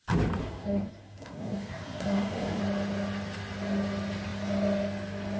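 Door of a Hotpoint WM22 washing machine shut with a loud clunk, then the machine's motor humming steadily as a short spin starts.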